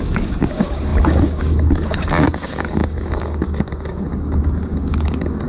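Steady low wind rumble on the microphone, with scattered small clicks and a short rattle about two and a half seconds in from a fishing rod and single-action reel handled while a fish pulls on the line.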